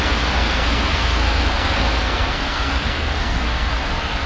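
Steady rushing noise with a low rumble underneath, even and unchanging.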